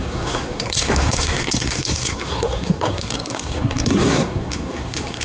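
Aerosol spray paint can hissing in a short burst over the canvas near the end, after a run of crinkling, crackling noises about a second in.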